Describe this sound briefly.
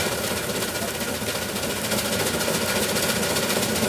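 Reeves 13 HP steam traction engine driving a 1903 Port Huron sawmill by flat belt.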